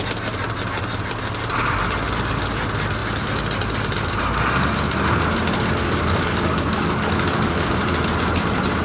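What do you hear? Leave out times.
John Deere 4240 tractor's six-cylinder diesel engine running steadily while the feeder wagon unloads feed into a bunk.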